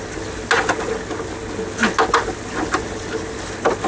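Plastic clicks and taps from a Dymo handheld label maker being handled: one sharp click about a second in, a quick cluster of three around two seconds, and two more near the end.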